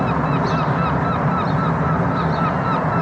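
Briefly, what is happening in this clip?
Birds chirping and calling over a steady distant rumble and hiss.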